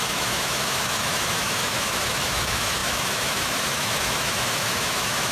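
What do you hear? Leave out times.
Water spilling over the Nagashino weir in a broad waterfall: a steady, even rush of falling water with no let-up.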